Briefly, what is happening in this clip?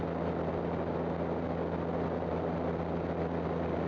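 Seaplane in flight: the steady drone of its propellers and engines, a few constant low tones under a broad rush of airflow, unchanging.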